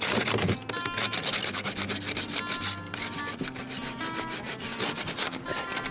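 Hand-held plastic ice scraper scraping frost off a car's glass windscreen in rapid repeated strokes, a rough scratching rasp.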